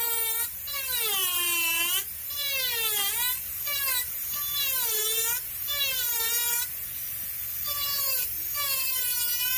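High-speed micromotor rotary carving tool whining as its burr cuts wood, with a hiss of cutting. The pitch sags each time the burr is pushed into the wood and climbs back as the load eases, over and over.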